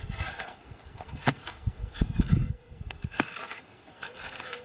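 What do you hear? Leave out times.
Pickaxe digging into gravelly soil.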